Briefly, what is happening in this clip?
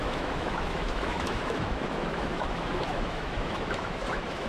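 Sea water lapping and splashing around a sea kayak: a steady wash with scattered small splashes and drips.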